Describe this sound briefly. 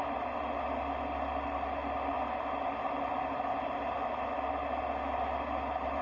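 Bombardier Dash 8-Q200's twin Pratt & Whitney PW123 turboprop engines and propellers droning steadily inside the cockpit, with a low propeller hum under the engine and airflow noise.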